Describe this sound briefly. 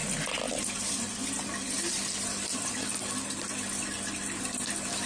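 Thin plastic lid being prised off a tub by hand.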